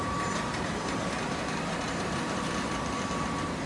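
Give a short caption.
TCM horizontal hydraulic baler running: a steady machine hum from its hydraulic power pack, with a higher whine that comes and goes.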